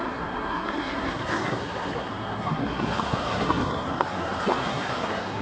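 Wind buffeting the camera's microphone, a steady rumbling hiss, over the noise of street traffic.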